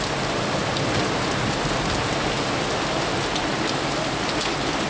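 Heavy rain mixed with small hail pelting wet, flooded asphalt: a dense, steady hiss with scattered sharp ticks of stones striking.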